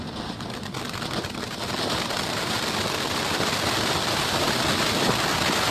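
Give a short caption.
Ground firework fountain burning, a steady hiss of sparks.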